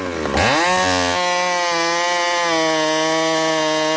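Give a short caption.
Husqvarna two-stroke chainsaw revving up and cutting through a log at full throttle. The engine drops back briefly several times between long stretches of steady high revs in the cut.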